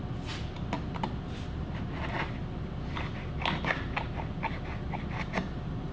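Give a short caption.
Pliers clicking and scraping on a jigsaw's metal blade clamp as a loose, still-hot blade is worked out of the saw.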